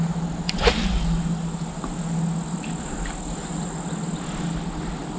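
Insects chirring steadily, a faint high-pitched drone, over a low steady hum. About half a second in there is one brief swish.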